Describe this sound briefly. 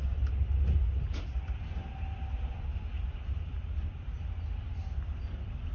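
Running noise of an East Midlands Railway HST (InterCity 125) train on the move: a steady, heavy low rumble of wheels on track.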